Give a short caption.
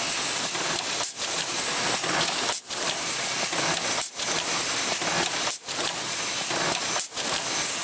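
KEH3 automatic chain welding machine running as it welds grade-80 chain links.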